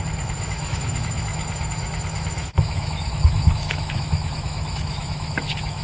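Night insects trilling steadily in fine, even pulses, with a few soft thumps and rustles of footsteps and hands moving through wet undergrowth. The trill changes pitch abruptly about two and a half seconds in.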